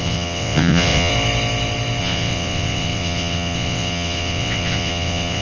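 Steady electrical mains hum from electric hot-plate burners running, a low buzz with several steady tones. A man clears his throat once about half a second in.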